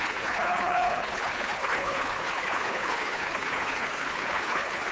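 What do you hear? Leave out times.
Audience applauding steadily.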